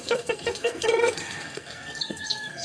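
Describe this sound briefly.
A rooster crowing.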